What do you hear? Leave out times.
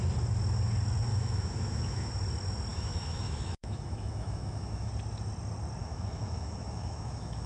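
Outdoor park ambience.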